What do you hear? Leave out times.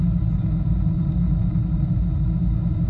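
Steady in-cabin noise of a Boeing 747-8i on approach: a loud, even low rumble of airflow and its GEnx turbofan engines, with a few faint steady tones above it.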